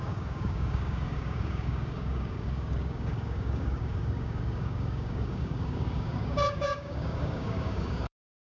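Steady rumble of wind and road noise from riding a motorbike or scooter, with two short honks of a vehicle horn in quick succession about six and a half seconds in.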